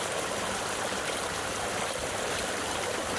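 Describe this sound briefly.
Lake water pouring steadily out of a drain pipe's outlet and splashing into the muddy pool below, a constant rushing splash.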